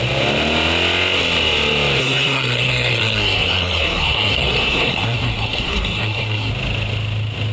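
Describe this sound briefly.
BMW R1200GS flat-twin boxer engine running under load on a climb, with steady wind and road hiss.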